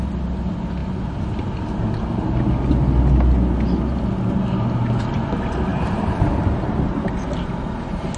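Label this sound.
car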